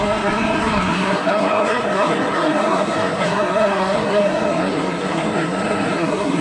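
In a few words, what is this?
farm machinery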